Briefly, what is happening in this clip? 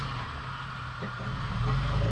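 Off-road 4x4's engine running at low revs while crawling over rock.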